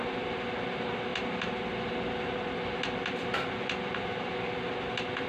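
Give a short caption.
Scattered sharp clicks, irregularly spaced, as the Konzert KCS-212 amplifier's front-panel knob is worked to step its FM tuner down the band. Under them runs a steady hum and hiss, with no station coming in.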